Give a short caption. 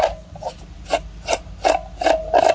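Handling of a metal-cased BOSS OD-1 overdrive pedal while its baseplate screws are taken out with a screwdriver.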